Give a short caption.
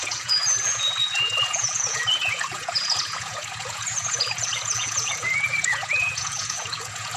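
Brown-chested jungle flycatcher (sikatan rimba dada coklat) singing a run of short, varied chirps and whistles over a trickling stream.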